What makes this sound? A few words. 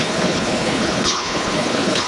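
hammer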